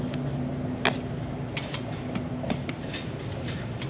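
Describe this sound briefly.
Microfiber towel rubbing polish over a boat's window glass, giving scattered light clicks and creaks. A steady low hum runs underneath.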